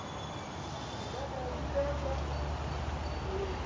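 Busy city street traffic: a motor vehicle's engine rumble builds up about one and a half seconds in and holds, over the general street noise, with a few short low tones on top.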